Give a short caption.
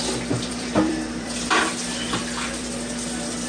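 Kitchen tap running into a sink as dishes are washed, with a few clinks of dishes.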